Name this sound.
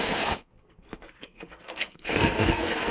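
noodle slurping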